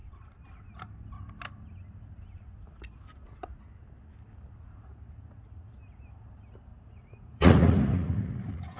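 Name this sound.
shotgun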